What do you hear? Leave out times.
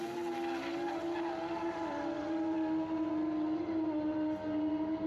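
Turbocharged Yamaha drag-racing snowmobile running at full throttle down a drag strip after launching.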